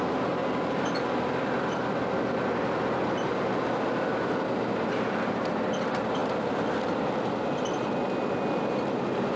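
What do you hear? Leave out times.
Cabin noise of a Scania CN94UA OmniCity articulated city bus on the move: steady engine and road noise.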